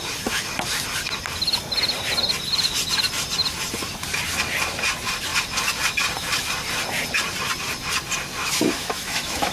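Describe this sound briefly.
Continuous rubbing and scraping of hands working rice-flour dough, with scattered clicks. A high, rapidly repeated chirping comes and goes in the background.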